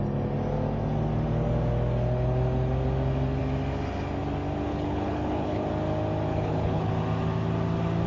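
Turbocharged BMW M50 inline-six under full throttle, revs climbing steadily through one long pull, heard from inside the car. This is a logged tuning run on 0.4 bar of boost at minimal ignition advance, recorded to capture the engine's knock noise before timing is added.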